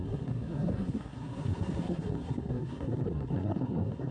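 Motorcycle on the move: steady engine and road noise, with wind buffeting the microphone in an uneven, flickering rumble.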